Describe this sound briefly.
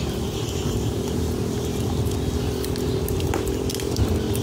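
Wood fire crackling in a fire bowl.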